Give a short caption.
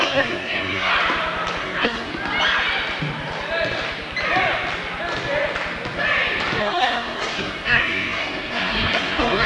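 A basketball dribbled on a hardwood gym floor, a run of bounces amid other thumps, under a constant background of voices.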